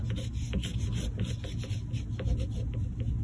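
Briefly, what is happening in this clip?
Black oil pastel stick rubbing and scratching across drawing paper in a faint, continuous run of short strokes.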